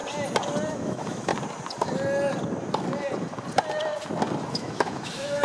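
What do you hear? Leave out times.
Tennis balls struck by rackets and bouncing on a hard court, irregular sharp pops over an outdoor background of voices talking.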